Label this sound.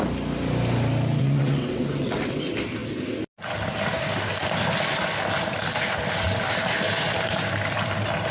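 frying oil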